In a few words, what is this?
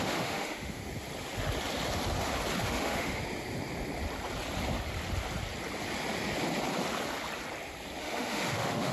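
ocean waves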